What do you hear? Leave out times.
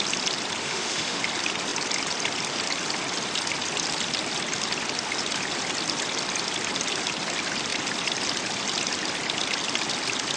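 Running water of a stream, trickling steadily.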